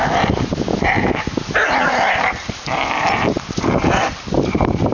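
Two young Doberman pinschers play-fighting and tugging over a toy, with short dog vocalisations coming about once a second.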